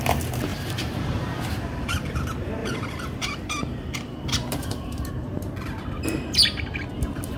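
Parakeets moving in a cage: wing flutters and scattered light clicks, a few short chirps, and one louder sweeping call near the end.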